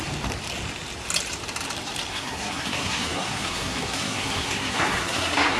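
Outdoor background noise: a low, uneven rumble under a steady hiss, with a few faint clicks.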